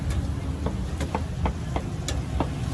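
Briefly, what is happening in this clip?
Street noise: a steady low rumble of vehicle traffic, with about a dozen sharp clicks and knocks at uneven intervals.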